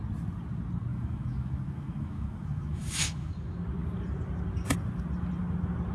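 A 58° wedge striking a golf ball on a lob shot from short grass: one sharp click about five seconds in. A steady low rumble runs underneath, with a brief hiss a couple of seconds before the strike.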